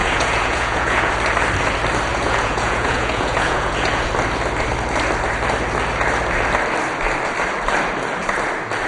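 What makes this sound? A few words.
applause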